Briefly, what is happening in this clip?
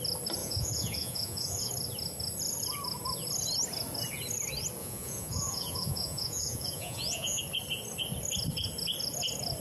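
Outdoor insect and bird chorus: a steady high insect drone with pulsing insect trills repeating throughout, and many short downward-sweeping bird chirps. A few brief low thumps.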